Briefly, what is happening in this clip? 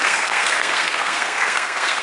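Audience applauding.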